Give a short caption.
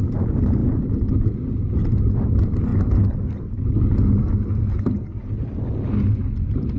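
Wind rushing over the microphone and frequent rattling knocks as a bike rides fast down a rough trail.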